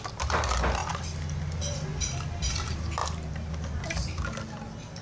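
Hard plastic toy fish and a plastic scoop net clattering and knocking against each other and a plastic basin of water, in scattered clicks with water sloshing about half a second in.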